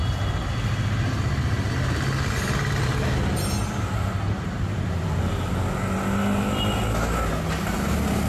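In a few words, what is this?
traffic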